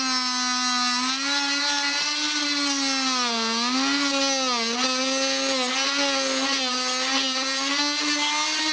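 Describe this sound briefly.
Oscillating multi-tool with a round saw blade running and cutting through a wooden plank: a steady buzzing whine.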